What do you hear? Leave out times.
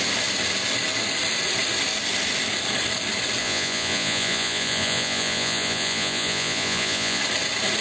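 Metal-spinning lathe running steadily with a copper kettle body turning on it: a constant whir with a high hiss that does not change.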